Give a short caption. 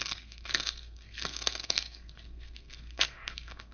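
A Norwegian Forest cat crunching and chewing a crisp dried smelt: irregular bursts of crackling bites with short pauses between them.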